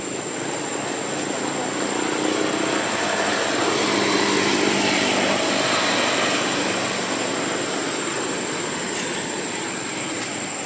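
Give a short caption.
An engine passing at a distance.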